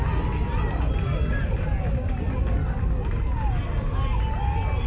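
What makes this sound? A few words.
crowd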